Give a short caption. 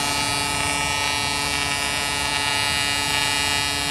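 Steady buzzing hum of an AC TIG welding arc on aluminum, from an ESAB EMP 205ic AC/DC welder set at about 150 amps, welding brackets onto an aluminum boat hull.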